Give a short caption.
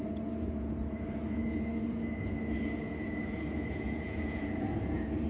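Bombardier Flexity Outlook tram's electrical equipment giving a steady low hum over a rumble.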